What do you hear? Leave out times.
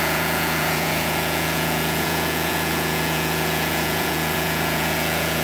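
Portable band sawmill's engine running steadily under load while its band blade cuts through an English walnut log.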